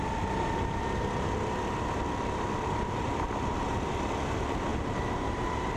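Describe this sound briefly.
A 270 cc four-stroke kart engine running near full throttle, its whine sinking and climbing with the kart's speed through the corners.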